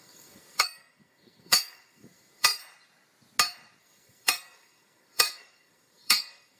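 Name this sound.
hammer on steel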